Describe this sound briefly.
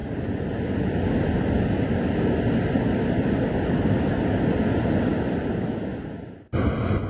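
Sea surf washing over a reef and breaking against rock, heard as a steady rush.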